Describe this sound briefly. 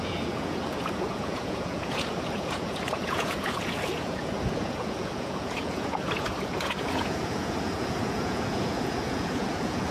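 Steady rushing of a nearby river or stream.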